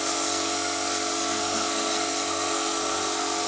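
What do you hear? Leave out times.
Air compressor motor running steadily under the hiss of a hose-fed paint spray gun. The hiss brightens and dims as the spraying starts and stops.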